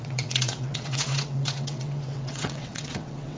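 Clear plastic cookie wrappers crinkling in the hands, an irregular run of crackles that thins out near the end, over a steady low hum.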